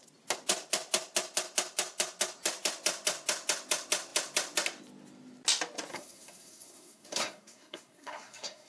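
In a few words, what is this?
hammer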